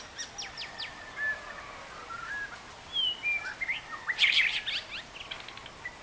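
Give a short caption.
Outdoor birdsong.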